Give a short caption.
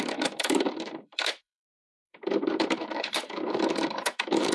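Small magnetic balls clicking sharply as they snap together, in quick clusters of clicks.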